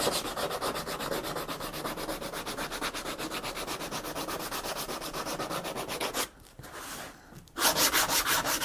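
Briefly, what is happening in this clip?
Bench belt sander running with the edge of a plywood board pressed against the belt, grinding it to shape.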